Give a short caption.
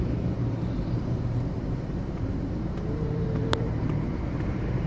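Street traffic: motor vehicle engines running, a steady low rumble with engine tones that swell and fade as vehicles idle and pass.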